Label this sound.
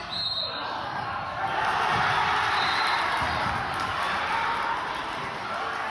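basketball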